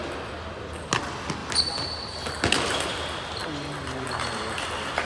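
A few sharp, separate ticks of table tennis balls bouncing, spread over the first few seconds, over a steady background hum and voices.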